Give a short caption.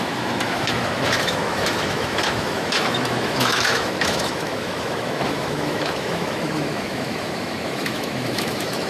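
Footsteps clanking and rattling on the metal-slat deck of a suspension bridge, in irregular sharp clicks. Under them runs the steady rush of the river below.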